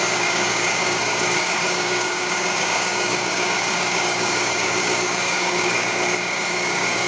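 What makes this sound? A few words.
drill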